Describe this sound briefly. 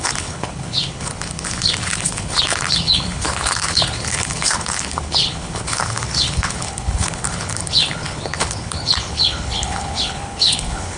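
Small birds chirping repeatedly outdoors.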